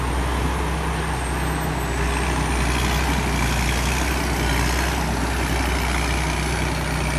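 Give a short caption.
Tamgo S7000 combine harvester running under load while cutting and threshing rice, its Hino J08C 260 hp diesel engine running steadily.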